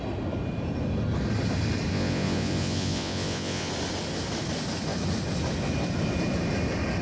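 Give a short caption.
Union Pacific freight train of covered hopper cars passing steadily, its wheels rumbling over the rails with thin high ringing tones above.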